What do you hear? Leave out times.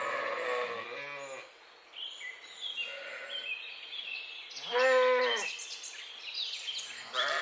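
Sheep bleating repeatedly.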